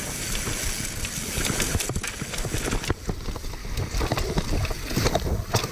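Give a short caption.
Mountain bike riding fast down a dirt trail: the tyres rumble and crunch over dirt and rocks, and the bike clatters and knocks over bumps. Wind buffets the microphone.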